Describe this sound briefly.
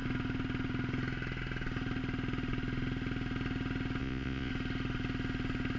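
Enduro dirt bike engine idling steadily while the bike stands still.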